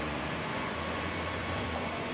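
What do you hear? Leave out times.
KiHa 147 and KiHa 47 diesel railcars pulling out and running past, the diesel engines under power.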